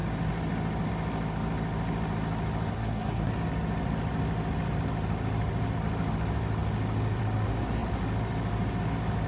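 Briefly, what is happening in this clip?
Kubota M59 backhoe's four-cylinder diesel engine running steadily while the backhoe digs gravel.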